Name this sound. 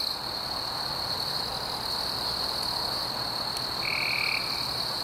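nature ambience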